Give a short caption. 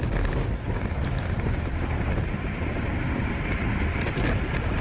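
Steady wind rushing over the microphone of a camera on a racing bicycle, mixed with road and tyre noise, with a few brief clicks.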